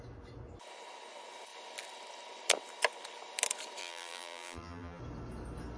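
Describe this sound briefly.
Plastic squeeze bottle of red chili sauce squirting onto a crab-stick wrap.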